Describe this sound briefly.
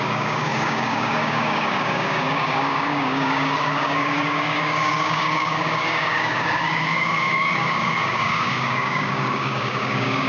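Small front-wheel-drive compact race cars running laps on a paved oval, their engines rising and falling in pitch as they pass, with tyres squealing at times in the turns.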